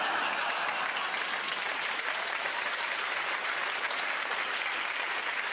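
A large theatre audience applauding and laughing, a dense, steady clapping that breaks out at once after a punchline and holds.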